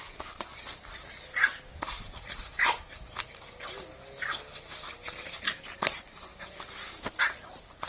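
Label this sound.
dog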